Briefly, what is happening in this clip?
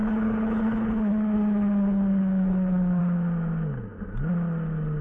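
Yamaha motorcycle engine pulling under load on a climb, revs rising and holding.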